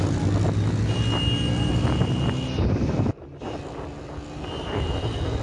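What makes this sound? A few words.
motorcycle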